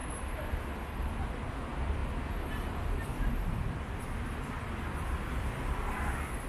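City street ambience: car traffic passing along the road, with indistinct voices of passers-by.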